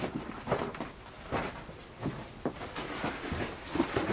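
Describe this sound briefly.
Footsteps on sandstone grit with the rustle of a nylon backpack being swung off the shoulder, and scattered light clicks and scuffs.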